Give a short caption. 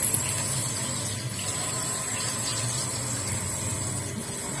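CNC mill rigid peck tapping an M14x2 thread under flood coolant: a steady hiss of coolant spraying over a constant high machine whine.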